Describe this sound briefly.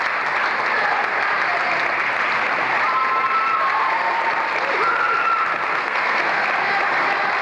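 Audience applauding steadily and loudly, a dense unbroken clapping.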